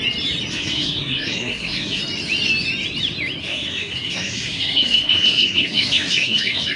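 Many caged oriental magpie-robins singing at once, a dense tangle of whistles and chirps over a low background murmur. A little before the end, one bird gives a loud, fast run of repeated notes.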